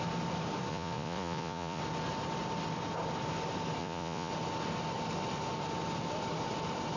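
Fire engine's engine and pump running steadily while supplying a hose line, a constant drone with a steady whine above it.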